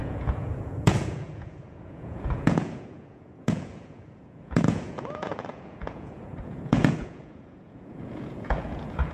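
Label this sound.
fireworks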